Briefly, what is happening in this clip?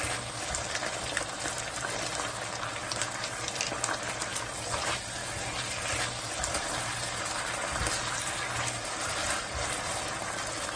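Diced zucchini, carrot and chicken breast sizzling in a nonstick wok, with small clicks and scrapes from the spatula as it is stirred.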